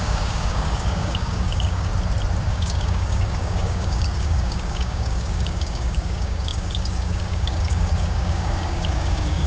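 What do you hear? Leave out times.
Steady outdoor background noise from a security camera's microphone: an even low rumble with a hiss over it, and a few faint short high chirps now and then.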